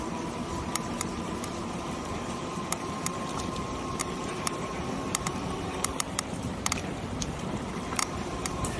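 E-bike riding over paving: the electric motor whines steadily under a rush of tyre and road noise, with scattered sharp clicks and rattles from the bike as it rolls over the paving.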